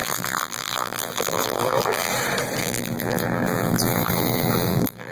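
Plastic card packaging crinkling and rustling as it is worked open by hand, with scattered small clicks and snaps; it stops abruptly near the end.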